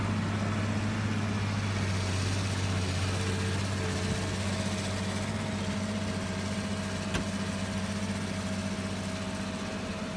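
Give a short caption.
Diesel engines of a Caterpillar tracked excavator and a Fendt 930 Vario tractor running close by: a deep, even hum with a thin steady whine above it.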